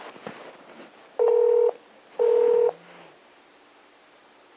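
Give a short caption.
Telephone line tones heard while a call connects.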